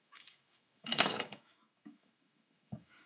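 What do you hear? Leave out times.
Chainsaw parts being handled during hand disassembly: plastic housing and small metal pieces clicking and rattling.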